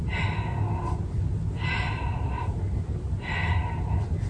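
A woman breathing out hard three times, about a second and a half apart, in time with switching legs in a Pilates core exercise: the breaths of effort from the ab work.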